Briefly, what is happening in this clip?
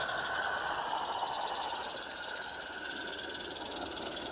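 Two Roundhouse live steam locomotives, Dylan and Lady Anne, double-heading a train: a steady, fast chuffing from their exhausts with steam hiss as they run.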